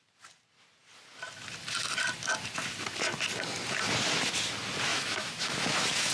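Hobart 140 MIG welder building up weld on a gouged steel shear blade edge: a few faint clicks, then about a second and a half in a steady, loud crackling sizzle of the welding arc sets in.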